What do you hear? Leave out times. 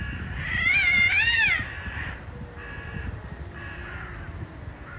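Cats yowling in a fight standoff.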